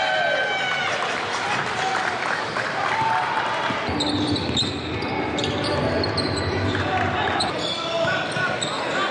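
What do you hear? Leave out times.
Live gym sound of a basketball game: a ball bouncing on a hardwood court amid players' and spectators' voices, echoing in a large hall.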